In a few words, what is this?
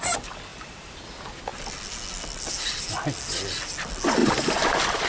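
fish splash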